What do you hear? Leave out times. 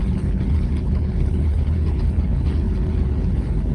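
Cabin noise of a Bombardier CRJ900 on its takeoff roll: its rear-mounted GE CF34 turbofans run at takeoff power as a loud, steady rumble, with a whine rising in pitch as they spool up and the noise growing slightly louder as the jet accelerates.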